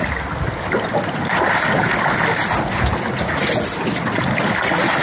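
Shallow river water sloshing and splashing around a steelhead held in a landing net and the wading legs around it, with irregular swishes and wind rumbling on the microphone.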